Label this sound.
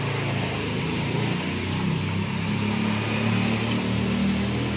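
motor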